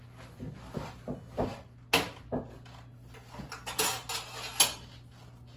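Irregular sharp knocks and clatter of cookware being handled as a small stainless saucepan is set on the stove, over a steady low hum.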